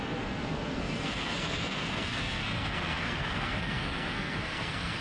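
Steady rushing noise of traffic on a wet, slushy city street, with wind buffeting the microphone; the hiss swells a little near the middle.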